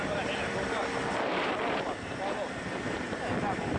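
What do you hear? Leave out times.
Wind rushing over the microphone and road noise from a moving car, with indistinct voices in the mix.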